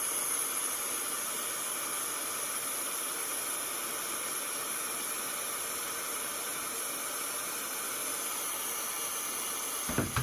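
Handheld gas torch burning with a steady hiss. A few short, louder sounds come near the end.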